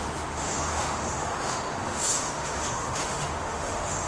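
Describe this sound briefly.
A small bird calling repeatedly.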